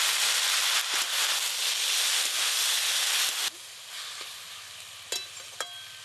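Chopped water spinach (kalmi shak) sizzling loudly in hot mustard oil in a metal wok, the hiss dropping off suddenly about three and a half seconds in to a fainter sizzle. Near the end a metal spatula clinks against the wok a few times.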